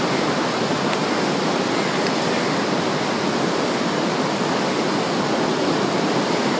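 Ocean surf breaking on a sandy beach: a steady rushing wash of waves.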